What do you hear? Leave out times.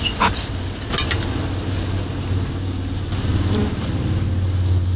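Honeybees buzzing around an open hive box, with single bees flying close past the microphone, their pitch rising and falling.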